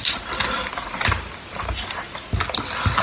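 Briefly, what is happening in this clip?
Light, sharp clicks and taps of a box and its packaging being handled, about ten of them spread irregularly.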